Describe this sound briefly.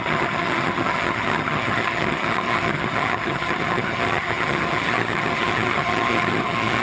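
Unlimited hydroplane's turbine engine running at racing speed, heard close up from on board: a steady drone that wavers and edges up in pitch, over heavy rushing wind and water spray.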